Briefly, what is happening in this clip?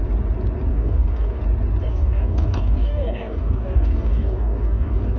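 Steady low road and engine rumble of a car in motion, heard inside the cabin, with faint voices under it.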